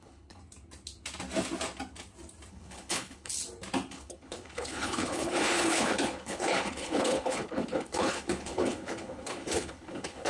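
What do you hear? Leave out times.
Thin clear plastic clamshell packaging being handled and flexed: irregular crackles and clicks.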